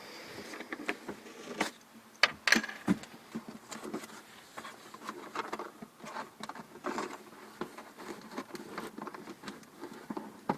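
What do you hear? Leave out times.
Irregular light clicks, taps and rustles of a hand handling the cardboard-and-tube drive mechanism of a model minigun.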